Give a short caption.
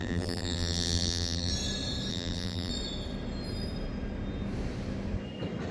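CAF metro train braking into a station.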